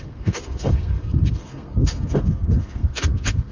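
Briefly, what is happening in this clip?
Painter's masking tape being pulled off the roll, torn and pressed by hand onto an aluminum wheel rim: many irregular sharp clicks and crackles.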